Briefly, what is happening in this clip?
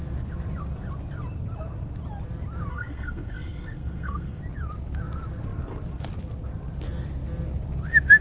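Wild birds chirping and calling: scattered short whistled notes and trills.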